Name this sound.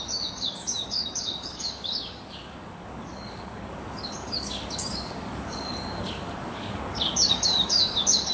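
birds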